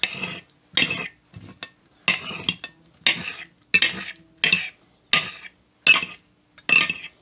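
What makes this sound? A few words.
cutlery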